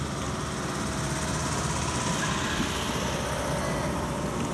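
Classic cars driving past one after another, a steady mix of engine and tyre noise that swells slightly as a car passes close about halfway through.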